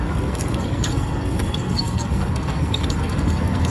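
Hand-cranked steel roller press flattening a dried squid, its gears and rollers giving irregular light clicks and ticks as the crank turns, over a low steady rumble of road traffic.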